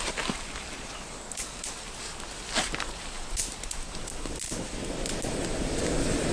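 Dry grass tinder nest crackling with sharp snaps as it catches fire. A rushing, breathy noise swells over the last two seconds.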